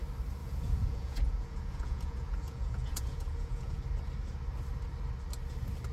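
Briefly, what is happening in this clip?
Inside the cabin of a 2004 BMW 330Ci, its straight-six engine idling steadily with the heater blower running on high. There are a few light clicks.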